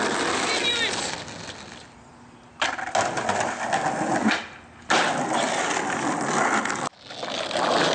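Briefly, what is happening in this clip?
Skateboard wheels rolling on concrete and asphalt, with board pops, landings and clattering impacts, in several short stretches that cut off abruptly.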